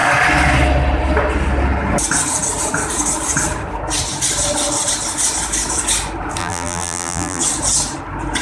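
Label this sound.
metal part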